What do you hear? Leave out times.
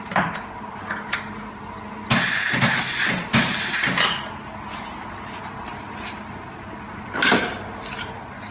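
Esab MIG welder laying short plug welds on a car's steel quarter panel.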